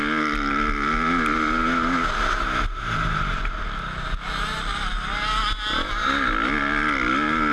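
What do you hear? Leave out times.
KTM motocross bike engine revving hard at full race pace, its pitch climbing, breaking off and climbing again over and over as the rider accelerates, shifts up and shuts the throttle for corners and jumps.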